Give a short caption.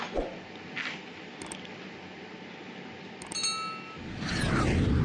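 Cordless drill driving long screws through 2x4 shims into the bottom of a door jamb: small knocks and clicks.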